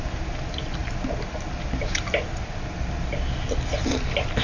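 Person biting into and chewing a peeled orange: quiet mouth sounds with scattered small clicks, and a louder click near the end.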